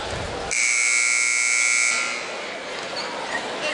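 Arena scoreboard buzzer sounding one steady blast of about a second and a half, starting about half a second in and cutting off suddenly: the signal that the timeout is over and play resumes.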